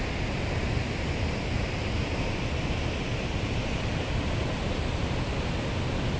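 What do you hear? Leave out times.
Steady rush of a river's flowing water and a small waterfall, an even noise at a constant level.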